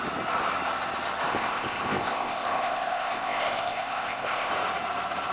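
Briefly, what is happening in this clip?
Rice combine harvester's engine running steadily at a constant speed.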